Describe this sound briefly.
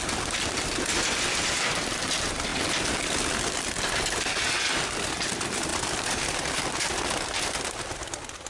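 A flock of racing pigeons bursting out of transport crates in a van, many wings clattering and flapping as they take off.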